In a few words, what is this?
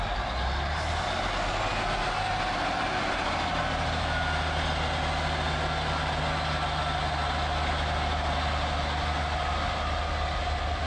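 diesel train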